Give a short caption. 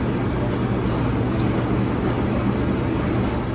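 Steady machine hum with a low drone, even in level throughout, with a few faint light clicks over it.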